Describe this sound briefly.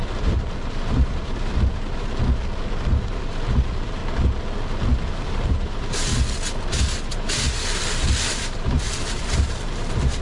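Heavy rain drumming on a car's roof and windshield, heard from inside the car: a loud, dense, fast pattering.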